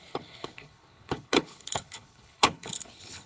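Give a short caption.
Hand ratchet clicking in short runs as it backs off a 10 mm nut on an AC line clamp.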